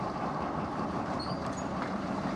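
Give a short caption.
Small diesel shunting locomotive running steadily at low speed while moving railway wagons, with the engine's steady hum under the rolling of the stock.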